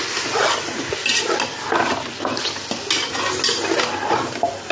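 Large mutton pieces sizzling in hot oil in a pressure-cooker pot while being stirred and turned with a spatula. The spatula scrapes and knocks against the pot several times a second, irregularly, over a steady frying hiss.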